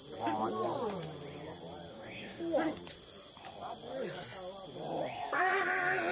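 Human voices making sliding, wavering vocal calls that rise and fall in pitch, over a steady high insect chorus. The loudest is a held call that starts just before five and a half seconds in and falls away near the end.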